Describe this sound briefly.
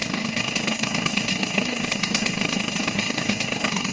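Weedeater Featherlite 25cc two-stroke engine, converted for an RC airplane, with a gutted muffler and a welded-on exhaust pipe, running at a steady speed while it turns an 18x6 propeller.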